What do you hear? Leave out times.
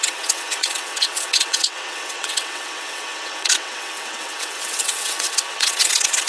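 Bottles, a roll of tape and small boxes being set down into a plastic storage caddy: scattered light clicks and knocks of items against plastic, in two clusters, over a faint steady hiss.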